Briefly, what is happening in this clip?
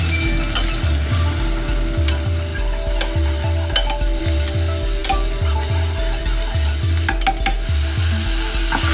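Tomatoes and aromatics sizzling in a stainless steel pan as they are stir-fried with a spatula.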